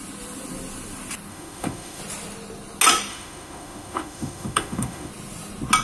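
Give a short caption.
Aluminium pressure cooker lid being set and locked on the pot.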